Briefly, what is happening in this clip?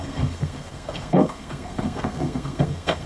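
Wooden drawer on metal ball-bearing drawer slides being fitted and worked in and out.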